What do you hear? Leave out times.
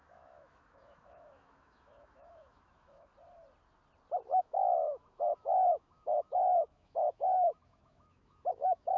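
Spotted dove cooing.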